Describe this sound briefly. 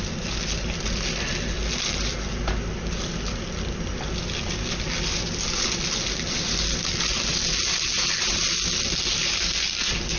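Plastic wrap crinkling and rustling on and off as it is handled and pressed against a face.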